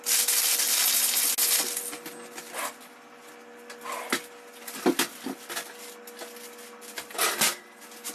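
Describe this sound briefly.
Large zip-top plastic bag of ice and salt being shaken and kneaded by hand, a dense rustling and crunching of plastic and ice in long spells broken by two short pauses.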